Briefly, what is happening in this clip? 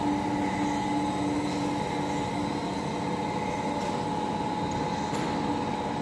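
PE prestressed corrugated pipe extrusion line running: a steady mechanical hum from its motors and drives, with a few held tones.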